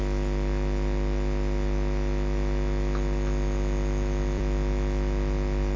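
Steady electrical mains hum in the recording, a low buzz with a stack of even overtones that stays level throughout.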